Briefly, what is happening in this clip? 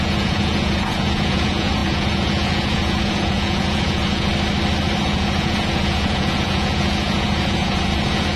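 Large sawmill band saw running steadily as its blade cuts lengthwise through a thick teak slab, a constant machine hum with a dense hiss of the cut.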